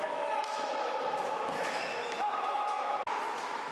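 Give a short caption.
Ball hockey play in a gym: repeated sharp knocks of sticks and ball on the hardwood floor, with indistinct shouting from players, all echoing in the large hall.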